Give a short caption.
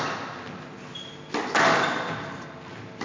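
Squash ball being hit back and forth in a long rally.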